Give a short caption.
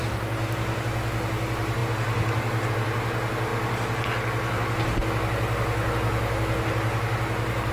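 A steady low mechanical hum.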